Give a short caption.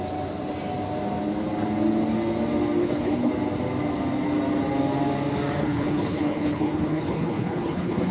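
Trains running through the station: a Thameslink Class 319 electric unit with whining motor tones, and a Class 222 Meridian diesel unit on the fast lines.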